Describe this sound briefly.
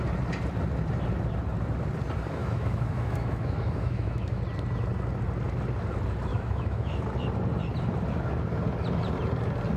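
Johnson outboard motor on a small aluminium jon boat running at low speed in gear, with wind on the microphone.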